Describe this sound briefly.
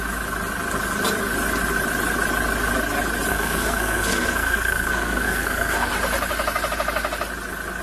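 Engine idling steadily: a constant low hum with a steady high-pitched whine above it.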